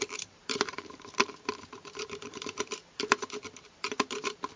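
A screwdriver turning a screw in the plastic base of a food dehydrator, making runs of quick clicks with a faint creak.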